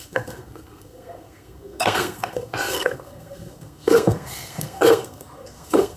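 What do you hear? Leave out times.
Cut cucumber and orange pieces being scraped off a wooden chopping board with a knife and dropping into a glass blender jar: a string of irregular knocks, clinks and scrapes.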